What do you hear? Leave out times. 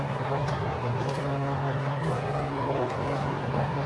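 Steady room noise: a low, even electrical-sounding hum under a broad hiss, with a few faint clicks.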